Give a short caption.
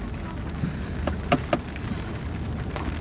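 Wind noise on the microphone with scattered sharp ticks of the first raindrops hitting the boat.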